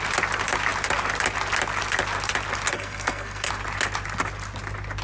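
Tennis spectators applauding at the end of a point. One clapper close to the microphone claps evenly, about three times a second, over the wider applause and stops about four seconds in.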